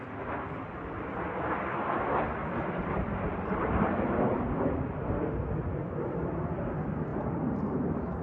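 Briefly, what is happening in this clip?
Jet aircraft flying past: Snowbirds CT-114 Tutor jets.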